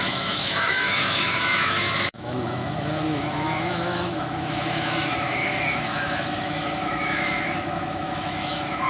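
Metalworking power tool running on stainless steel, a loud harsh hiss, for about three seconds; after a sudden cut, a quieter steady hum of workshop machinery.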